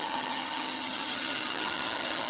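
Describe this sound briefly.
Steady rushing blow of the hot-air guns on a CNC PVC window-profile bending machine, over a faint machine hum, with a few light clicks.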